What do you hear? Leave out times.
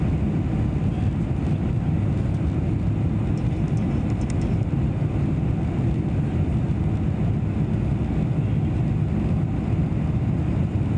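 Steady low rumble of a Boeing 747-400's engines and rushing airflow, heard inside the cabin during the climb after takeoff.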